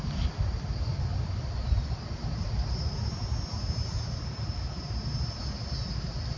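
Steady high-pitched chorus of insects calling on two pitches, the higher one getting louder about two and a half seconds in, over a faint low rumble.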